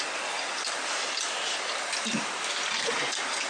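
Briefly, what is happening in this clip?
A metal spoon clicking against a stainless steel bowl in sharp, irregular ticks while noodles are eaten from it.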